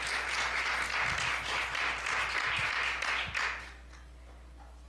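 Audience applauding, a dense patter of many hands that dies away about four seconds in.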